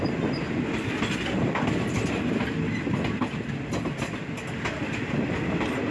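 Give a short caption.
Passenger train's wheels running on the rails, heard from an open carriage window: a steady loud rumble with irregular clicks and knocks as the wheels pass over rail joints.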